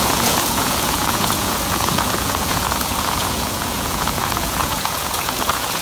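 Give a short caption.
Heavy rain falling on paved ground: a dense, even hiss dotted with many small drop splashes.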